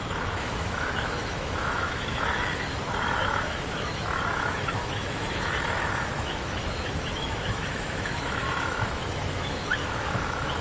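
An animal's short calls, repeated over and over, one or two a second, over a steady outdoor background.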